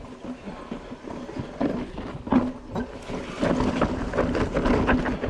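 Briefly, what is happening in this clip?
Mountain bike descending a rough, rocky downhill trail: continuous rattle and clatter of the bike over rock and roots.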